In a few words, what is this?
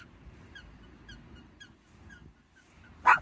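dog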